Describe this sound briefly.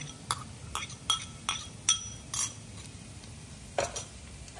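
Chopped shallots, garlic and dried prawns sizzling in oil in a wok while a spatula stirs them, with frequent sharp scrapes and taps against the pan.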